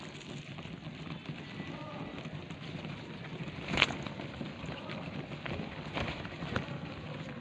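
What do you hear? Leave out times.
A flock of domestic pigeons pecking mixed grain from a hand and off the ground: a dense patter of beak taps on seed.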